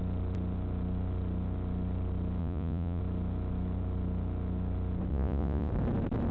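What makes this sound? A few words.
drone motors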